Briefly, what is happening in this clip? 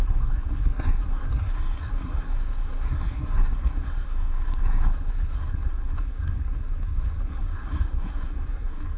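Suzuki Jimny driving on a dirt road: a steady low rumble with many short knocks and rattles throughout.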